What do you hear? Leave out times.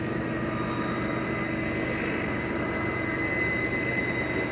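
Freight train of tank cars grinding slowly uphill on a curve: a steady low rumble with long, steady squealing tones from the wheels.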